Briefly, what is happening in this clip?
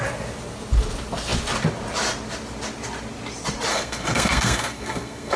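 A refrigerator door being opened in a kitchen, with a few scattered soft knocks and clicks.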